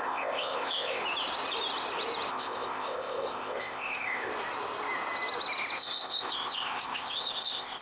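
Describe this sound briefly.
Wild birds singing and chirping throughout, a chorus of several birds, over a steady background hiss.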